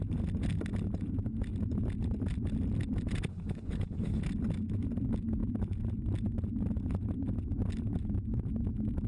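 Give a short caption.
Continuous loud low rumble of wind buffeting and trail vibration on a GoPro's microphone while riding a dirt singletrack, with scattered sharp clicks and rattles.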